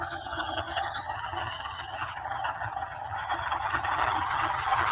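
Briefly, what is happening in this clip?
Heavy truck's engine running steadily nearby.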